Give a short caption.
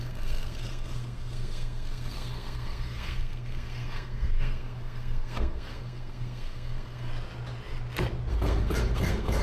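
A hand edge tool scraping and shaving a wooden scabbard blank held in a bench vise, curling off wood shavings.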